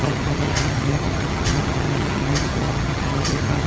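Steady hum of a parked MTR South Island Line S-Train and the underground platform around it, with a sharp click repeating a little faster than once a second, five times.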